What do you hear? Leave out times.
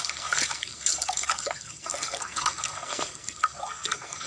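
A hooked catfish thrashing and splashing in a small pool of shallow water.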